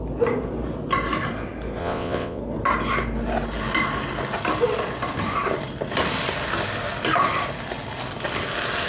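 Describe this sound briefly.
Metal fork scraping and clinking against a nonstick frying pan while a thin crust is turned over, in scattered short strokes.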